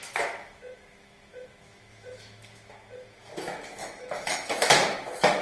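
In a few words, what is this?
patient monitor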